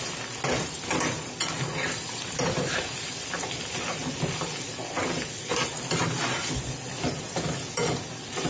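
Baby carrots and runner beans sizzling in butter in a hot frying pan, a steady faint hiss, with several sharp scrapes and knocks of a slotted metal turner against the pan as the vegetables are tossed.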